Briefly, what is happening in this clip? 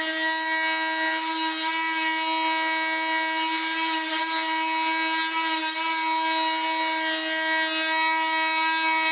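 Handheld rotary tool running at a steady high speed, with an even whine, as it cuts the rudder out of the RC jet model's tail fin.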